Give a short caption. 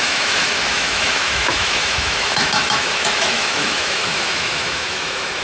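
Plov sizzling in a 12-litre kazan over a wood-fired stove, with a skimmer stirring and scraping through the food.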